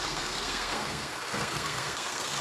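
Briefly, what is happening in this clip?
Bachmann OO gauge model steam locomotive running along the track with its coaches: a steady rolling noise of wheels on rail and the motor.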